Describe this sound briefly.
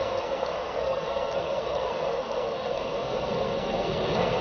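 Steady wind noise in a snowstorm, an even rushing hiss without any distinct events.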